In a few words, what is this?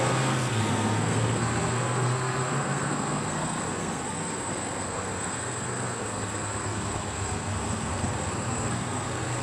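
diesel engine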